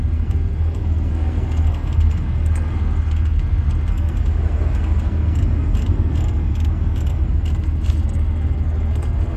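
Steady low hum inside the Audi Q7's cabin, with scattered light clicks of dashboard controls being pressed.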